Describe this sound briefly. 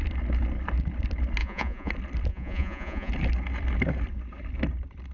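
Heavy wind rumble on the microphone of an action camera riding on a cyclocross bike at race speed, with constant rattles and knocks from the bike over rough, muddy ground and tyres on dirt.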